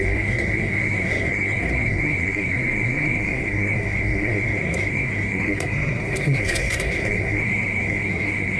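A steady high-pitched drone over a low hum, with a few light clicks and knocks between about six and seven seconds in as a hand handles crayfish in a plastic bucket.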